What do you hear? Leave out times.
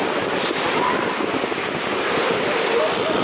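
Steady surf and wind on the microphone.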